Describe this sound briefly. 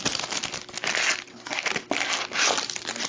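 A foil trading-card pack wrapper crinkling and tearing as it is opened by hand.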